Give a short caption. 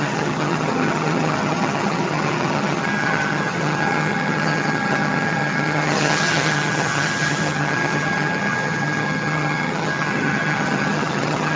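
CNC machining centre roughing aluminium with a 16 mm four-flute carbide end mill at 12,000 rpm, running steadily with flood coolant spraying.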